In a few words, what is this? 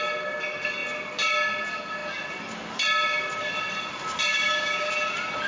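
steam locomotive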